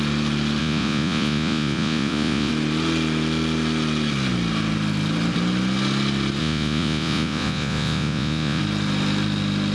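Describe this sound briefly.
Off-road vehicle's engine running while driving over sand, mostly at a steady speed.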